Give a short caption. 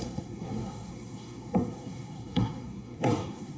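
A utensil knocking against a frying pan while scrambled eggs are stirred, about seven sharp, irregular knocks.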